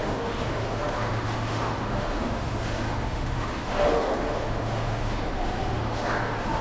water reservoir - KODAMA document
the sound inside of the village water reservoir - above la pommerie, france - recorded during KODAMA residency September 2009
France, 20 October 2009